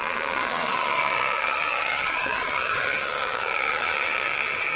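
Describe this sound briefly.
OO gauge model train running past close by: a motor whine with wheel noise on the track that rises and falls as it passes, over the chatter of a crowd.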